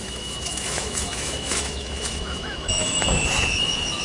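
Insects trilling on one steady high note, with a few soft knocks in the first two seconds. About three seconds in, the trill suddenly gets louder and short chirps repeating at an even pace start up above it.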